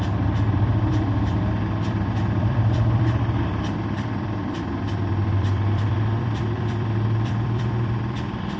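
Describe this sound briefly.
Loaded mining haul truck driving past, its large diesel engine running as a steady low drone that swells and eases slightly.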